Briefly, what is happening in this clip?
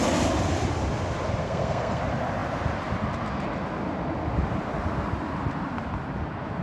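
Boeing 737-800 airliner's CFM56 jet engines on final approach, landing gear down.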